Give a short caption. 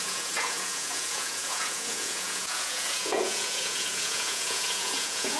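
Flour-coated torpedo scad frying in hot oil in a non-stick pan: a steady sizzling hiss, with a few brief knocks and scrapes of a spatula against the pan as the fish are worked.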